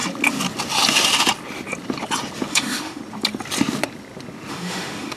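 Someone biting and chewing a crisp apple: a run of short, sharp crunching clicks scattered throughout, with stretches of wet chewing noise between them.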